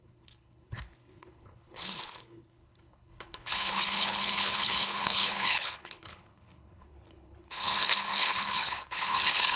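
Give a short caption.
Small electric screwdriver turning screws in a plastic toy's housing.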